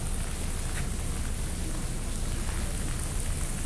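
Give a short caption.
Steady hiss of outdoor street background noise.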